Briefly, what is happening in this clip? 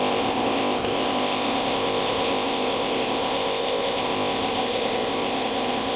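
Mini modified pulling tractor's engine running at a steady speed at the starting line before the pull.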